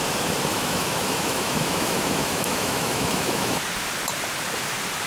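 Split-log campfire burning under a cooking pot: a steady hiss with a few sharp crackles, one louder pop about four seconds in. The hiss drops a little about three and a half seconds in.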